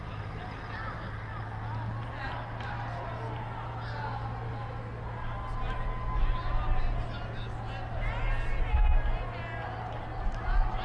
Outside South Hall North Entrance. Set on top of the short wall dividing the bike storage from the pathway. Facing West towards South Hall Quad. Sunny and warm out.
Placed about 4ft off the ground on a small tripod. No dead cat used.